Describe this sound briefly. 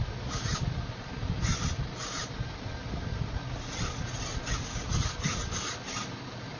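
RC steering servo buzzing in short, irregular bursts as it swings the front wheels from side to side through the PVC-sheet steering linkage, over a steady low rumble.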